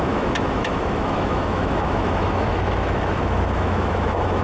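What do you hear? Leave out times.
Steady low engine rumble from harbour vessels.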